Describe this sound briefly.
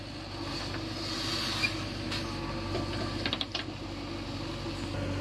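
JCB 3DX backhoe loader's diesel engine running, its loudness rising and easing as the backhoe arm digs and lifts loads of wet soil. A few sharp knocks are heard.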